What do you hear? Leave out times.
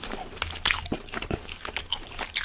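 Open-mouth chewing and lip smacking on baked chicken, close to the microphone: a dense, irregular run of sharp mouth clicks and bites.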